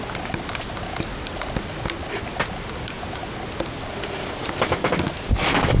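Footsteps and small knocks of someone picking their way through a cluttered loft: scattered light ticks, then a run of heavier low thuds about five and a half seconds in.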